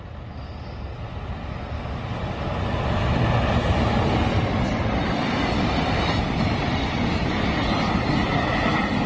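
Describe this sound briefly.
JR Freight container train passing close by.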